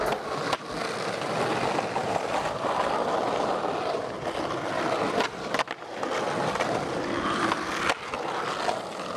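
Skateboard wheels rolling steadily on an asphalt court, with sharp clacks of the board hitting the ground, several close together about five seconds in.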